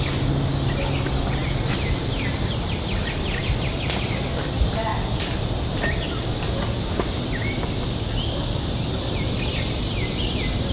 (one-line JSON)
{"title": "Disc Golf Course, Mississinewa Lake State Recreation Area, Peru, IN, USA - Campground sounds, Mississinewa Lake", "date": "2020-07-18 20:40:00", "description": "Sounds heard at the disc golf course, Mississinewa Lake State Recreation Area, Peru, IN 46970, USA. Part of an Indiana Arts in the Parks Soundscape workshop sponsored by the Indiana Arts Commission and the Indiana Department of Natural Resources. #WLD 2020", "latitude": "40.69", "longitude": "-85.95", "altitude": "236", "timezone": "America/Indiana/Indianapolis"}